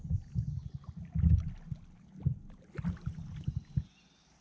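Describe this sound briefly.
Paddling a kayak: a run of uneven, dull low thumps and rumble as the paddle works.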